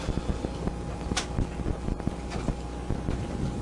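Wind rumbling on the microphone, with irregular small knocks and taps and one sharper knock about one and a half seconds in.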